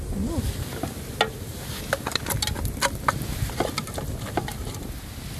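A spoon scraping and clinking against metal cookware as leftover rice is tipped into the stew: irregular sharp clicks and scrapes over a steady low rumble.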